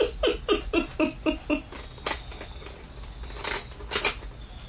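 A quick run of short, high, squeaky giggles, about seven a second, dying away about two seconds in, followed by a few soft clicks.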